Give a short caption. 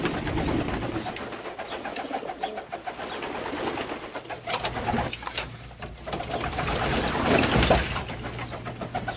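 Young racing pigeons cooing over and over, several birds at once, in swells that rise and fall. A few brief sharp knocks or flaps break in.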